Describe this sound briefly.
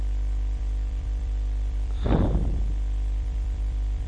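Steady electrical mains hum on the microphone recording.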